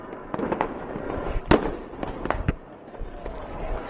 Moabit, Berlin, Germany - Silvester 2012
The bridge was filled with people who gathered together to start their firework to greet the new year 2013. To protect the recording device 'H1' from wind and very loud explosions i had to wrap it in felt. So, sound my be damped a little (more).